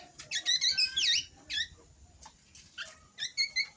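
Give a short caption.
Young caged drongo (srigunting) singing.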